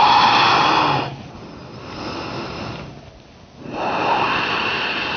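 A person breathing slowly and audibly while holding the downward dog yoga pose. A long loud breath comes first, then a fainter one, then another long drawn breath starting about four seconds in.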